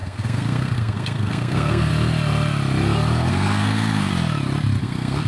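Rusi motorcycle engine running and being revved to drive the bike out of deep mud. The revs rise to a peak about four seconds in, then drop back.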